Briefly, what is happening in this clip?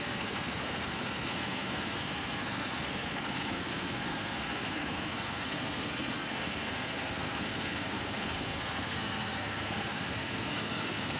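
Band sawmill running steadily, its band blade cutting lengthwise through a teak log.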